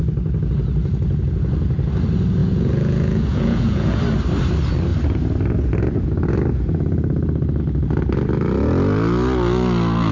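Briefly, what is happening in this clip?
Off-road ATV engines running steadily.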